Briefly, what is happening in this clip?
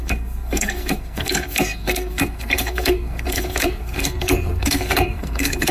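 Handle of a 2-ton hydraulic floor jack being pumped.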